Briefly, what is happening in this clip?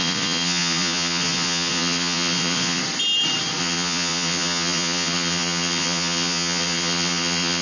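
Diesel engine of a Zoomlion ZR185 rotary piling rig running steadily.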